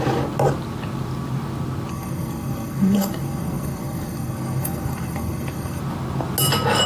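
A metal fork clinking against a bowl while eating: one sharp clink about half a second in and a louder clink with a brief scrape near the end, with quiet chewing between.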